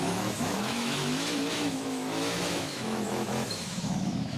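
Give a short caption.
Rock bouncer buggy's engine revved hard in repeated surges, its pitch rising and falling as it claws up a steep rocky climb. A thin high whine also glides down and back up in pitch.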